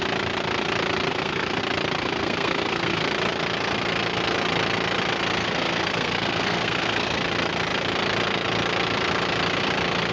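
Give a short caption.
Small boat's engine running steadily at cruising speed, with water rushing along the hull.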